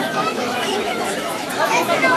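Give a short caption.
Crowd chatter: many people talking at once.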